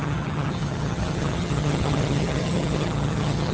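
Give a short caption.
Go-kart engine running continuously at racing speed on a lap, under a steady rush of noise.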